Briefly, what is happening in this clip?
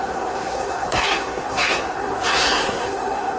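A spoon scraping and knocking against a stainless-steel frying pan while pieces of eel and onion are stirred, in about four short, spaced-out strokes.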